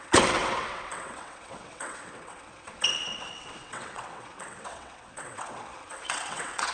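Table tennis rally: the celluloid ball clicks back and forth between bats and table about twice a second, echoing in the hall. The loudest is a hard strike with a low thud just under half a second in.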